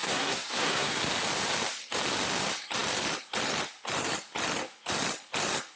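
Impact gun on a long extension running steadily for about two seconds, then in short blips of the trigger about twice a second, breaking loose a rusted nut on the exhaust downpipe-to-manifold joint.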